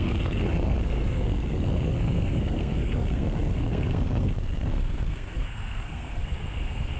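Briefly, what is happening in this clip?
Jet airliner engines on taxiing aircraft, a loud steady rumble and hiss, mixed with heavy wind rumble on the microphone.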